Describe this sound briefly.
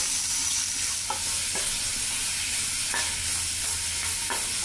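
Sliced onions frying quietly in oil in a pan, a steady soft sizzle, while a wooden spatula stirs them with about a dozen light taps and scrapes against the pan.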